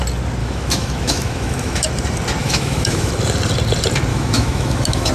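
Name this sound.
eating utensils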